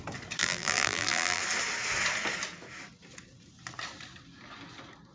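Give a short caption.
Phone handling noise: a string of clicks and knocks.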